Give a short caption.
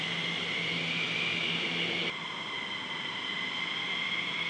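Twin-engine F-15E Strike Eagle jet fighters taxiing, their turbofan engines giving a high, steady whine over a rushing noise.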